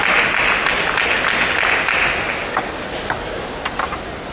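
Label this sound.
applause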